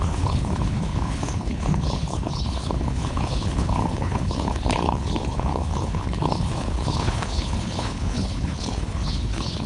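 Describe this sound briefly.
Young ginger-and-white kitten purring steadily while being rubbed.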